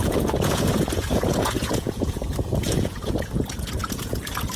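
Water splashing and sloshing in a boat's flooded live-fish well, in many short irregular splashes, with wind rumbling on the microphone.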